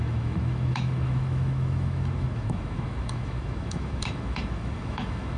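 A handful of sharp, light clicks at uneven intervals over a low steady hum that stops about halfway through.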